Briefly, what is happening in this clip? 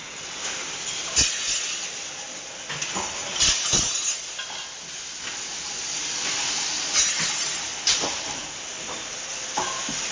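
Chain-link fencing machine running.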